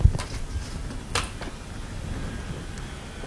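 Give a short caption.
Metal saw chain links clinking and the chainsaw's bar and body knocking on the bench as a new chain is worked onto the bar and drive sprocket by hand.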